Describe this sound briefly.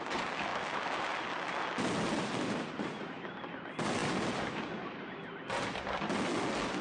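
Fireworks display: many aerial shells bursting and crackling at once in a dense, continuous barrage.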